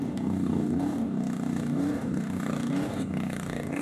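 Truck engine revved over and over, its pitch climbing and dropping about once a second.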